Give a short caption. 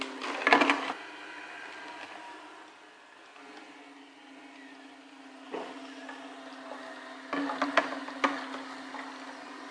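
Vertical slow juicer running with a steady low hum as soaked aronia berries are spooned into its feed chute. Scattered knocks and clinks come from the spoon striking the bowl and the chute.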